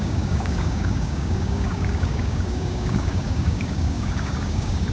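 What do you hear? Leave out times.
Shallow river water splashing and trickling around a wading child's legs and a small toy RC boat, with scattered little drips over a steady low rumble.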